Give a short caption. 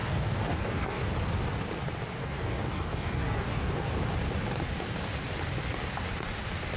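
Steady, dense rushing of water in typhoon weather.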